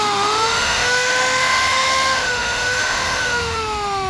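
Maktec MT583 electric hand planer's motor running at full speed with a steady whine, then switched off and winding down, its pitch falling from about three seconds in.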